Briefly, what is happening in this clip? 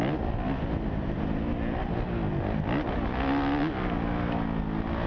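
Motocross dirt bike engine ridden hard, revving up and falling back again and again as the throttle is worked through corners and straights and the gears are shifted.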